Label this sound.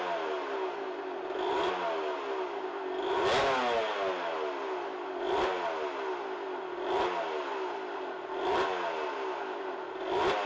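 motorcycle engine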